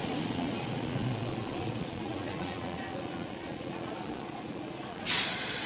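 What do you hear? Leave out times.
Indian suburban electric local train pulling into a station platform, its wheels rumbling on the track.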